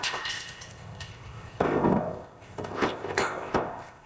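Sharp metal knocks and clinks with short ringing as a MerCruiser Alpha stern drive is worked loose with hand tools: a pair at the start, a loud one about two seconds in, and three more in quick succession near the end.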